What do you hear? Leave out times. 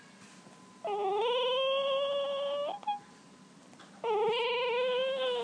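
Two-week-old wolf hybrid puppy crying.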